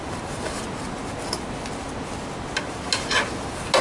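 Cotton fabric being handled and rustled as a sewn face mask is turned right side out and its corners pushed out with a pointed tool, with a few short clicks and scrapes, the sharpest just before the end.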